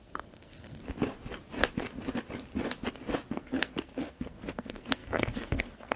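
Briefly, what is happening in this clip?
Close-miked chewing of a strawberry tart with a pastry crust.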